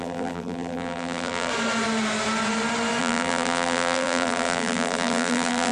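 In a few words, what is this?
rally car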